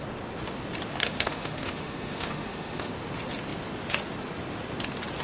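Foil-lined energy-bar wrapper being torn open by hand and crinkled: scattered sharp crackles over a steady background hiss.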